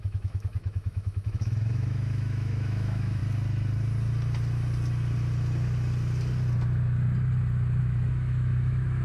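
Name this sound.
utility vehicle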